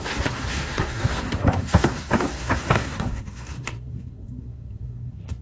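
A folded paper quick-install guide being unfolded and handled, rustling and crinkling for about three and a half seconds, then only a few faint rustles and taps.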